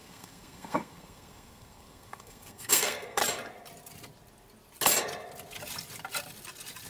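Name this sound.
water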